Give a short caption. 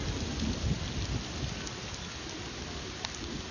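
Steady rain falling on wet ground and puddles, with scattered drop ticks.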